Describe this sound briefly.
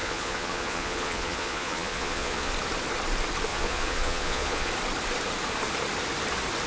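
A small mountain stream running over stones, a steady rushing trickle.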